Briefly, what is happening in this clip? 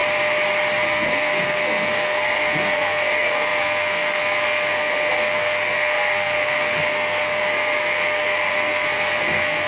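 Canister vacuum cleaner motor running steadily with a constant whine, and a few light knocks over it.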